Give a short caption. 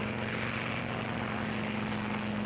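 Propeller aircraft piston engines running on a carrier flight deck.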